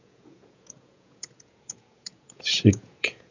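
A few faint computer keyboard keystrokes, about six sharp clicks spaced unevenly, as a short word is typed.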